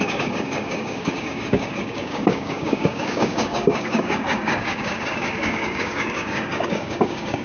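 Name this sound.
brick mould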